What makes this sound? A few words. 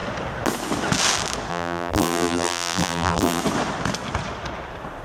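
fireworks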